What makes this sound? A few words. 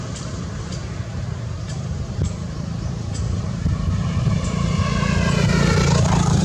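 traffic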